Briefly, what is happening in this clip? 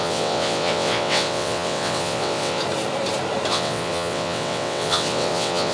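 A metal ladle scrapes and knocks against a wok while fried rice is stir-fried and tossed, with the rice sizzling lightly. Under it is the steady rush of the gas wok burner. Scattered sharp clicks of metal on metal come through.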